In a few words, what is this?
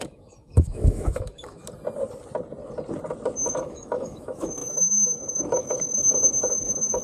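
motorcycle engine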